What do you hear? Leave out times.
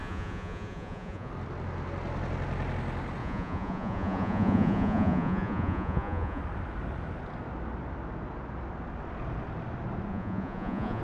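Supercar engines accelerating away through city traffic over steady street noise.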